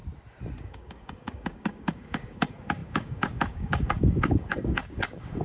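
Farrier's driving hammer tapping a horseshoe nail through a new shoe into the hoof wall: about twenty quick, light taps, roughly four or five a second, stopping about five seconds in.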